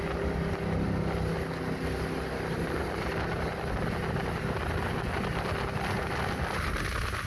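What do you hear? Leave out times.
Jet boat's engine running steadily under way, with wind buffeting the microphone.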